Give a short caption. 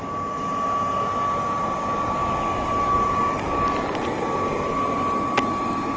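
Electric air blower running steadily to keep an inflatable bouncy castle inflated, a steady rushing noise with a constant whine.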